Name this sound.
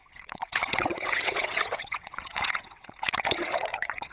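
water splashing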